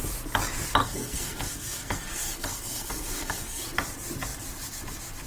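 A handheld eraser wiping marker writing off a whiteboard in repeated rubbing strokes, about two a second.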